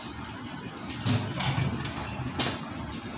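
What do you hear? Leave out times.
Scattered clinks and knocks of ceramic tableware and chopsticks on a meal tray, over steady room noise.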